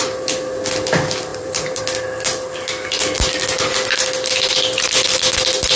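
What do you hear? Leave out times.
Mustard seeds popping in hot sesame oil in a kadai.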